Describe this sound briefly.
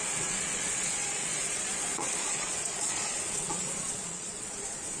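Soft, steady sizzle of ghee-cooked pulao rice in a non-stick pan over a gas flame, with a few faint clicks.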